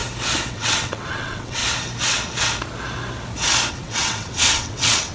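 Short puffs of breath blown through a drinking straw onto wet fluid acrylic paint to push it across the canvas, about a dozen faint puffs in three quick runs.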